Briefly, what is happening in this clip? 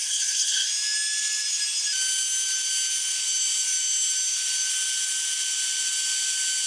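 CNC router spindle whining at a high pitch as a 90-degree carbide V-groove insert bit engraves 18 mm plywood, with a steady rasp of the cut. The whine's pitch shifts slightly a few times as the load on the bit changes.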